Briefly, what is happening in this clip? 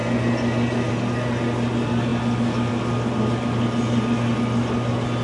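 Aquarium system's water pump running: a steady low hum with an even hiss of moving water over it.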